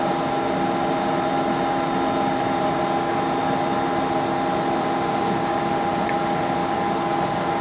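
Steady low room tone: an even hiss with a faint constant hum, and a single tiny click near the end.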